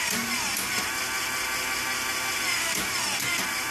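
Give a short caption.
Lego Technic gearbox driven by a small electric motor, running with a steady whir of motor and plastic gears. Several sharp clicks come as the output is held under load and the mechanism keeps switching between forward and reverse.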